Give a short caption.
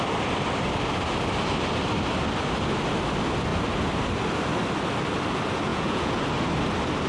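Ocean surf: waves breaking and whitewater rushing in a steady, loud wash of noise, with some wind rumbling on the microphone.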